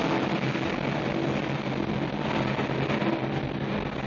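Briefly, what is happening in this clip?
Soyuz ST-B rocket's kerosene-oxygen first-stage engines (RD-108A core and four RD-107A boosters) at liftoff.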